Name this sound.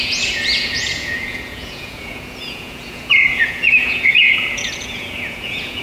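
bird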